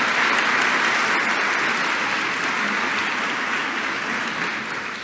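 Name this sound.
applause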